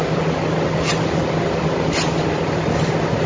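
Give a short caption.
Kitchen knife slicing lemongrass stalks on a wooden chopping board.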